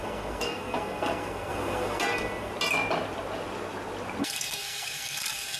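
Bread pieces sizzling in hot oil in a steel kadai while a wire-mesh skimmer scoops them out, with two ringing metal clinks of skimmer against pan about halfway through. The sizzle cuts off suddenly about two-thirds of the way in, leaving only a few faint clinks.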